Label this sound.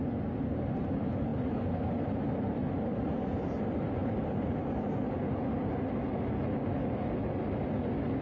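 jet aircraft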